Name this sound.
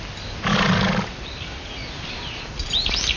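horse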